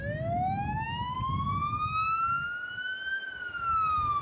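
Emergency vehicle siren on a slow wail: the pitch dips, then climbs steadily for about three seconds and starts to fall again, over a low rumble.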